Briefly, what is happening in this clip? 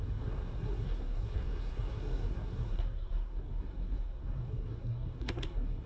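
Steady low rumble of wind buffeting and road noise on the microphone of a camera riding on a moving bicycle.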